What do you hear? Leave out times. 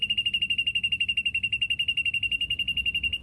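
Ashy drongo singing.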